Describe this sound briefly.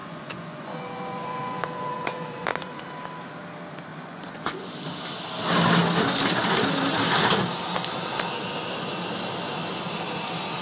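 Machinery running with a steady hiss. It starts quieter, with a few short beeps and sharp clicks.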